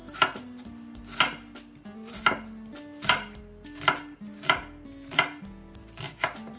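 Chef's knife slicing an onion into strips on an end-grain wooden cutting board: about eight slow cuts, roughly one a second, each ending in a knock of the blade on the wood.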